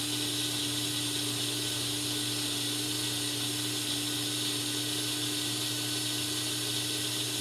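Mainstays personal blender's motor running steadily at full speed, blending a smoothie: a loud, even whine that holds one pitch throughout.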